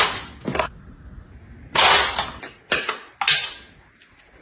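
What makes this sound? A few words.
pouring pasta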